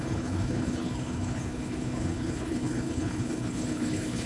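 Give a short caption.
Dental milling machine running with a steady whir and hum, carrying a couple of steady low tones.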